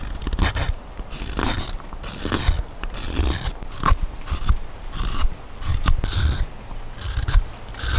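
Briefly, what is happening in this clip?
Straight-bladed carving knife slicing shavings off a piece of wood by hand, in an irregular series of short scraping cuts with several sharp clicks.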